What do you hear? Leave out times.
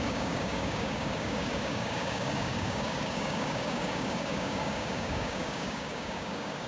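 Ocean surf breaking and washing up a sandy beach: a steady rush of water that swells and eases in slow surges as each set of waves comes in.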